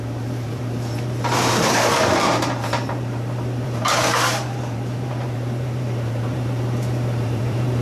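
Bottom rack of a home electric oven being pulled out on its metal runners: a sliding scrape lasting about a second, then a shorter, higher scrape a couple of seconds later, over a steady low hum.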